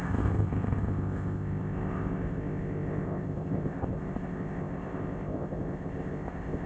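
Hero Xpulse 200T's single-cylinder engine running at a steady pace while the motorcycle is ridden, with no clear revving or gear changes.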